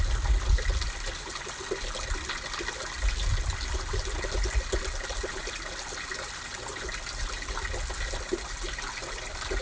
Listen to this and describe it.
Soundscapes > Nature
Collecting first rain water into buckets
Collecting water in buckets
field-recordings, water